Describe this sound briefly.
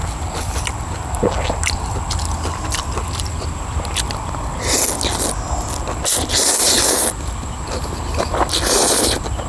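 Close-miked mukbang eating of egg noodles.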